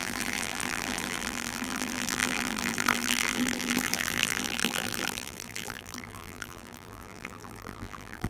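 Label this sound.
pouring water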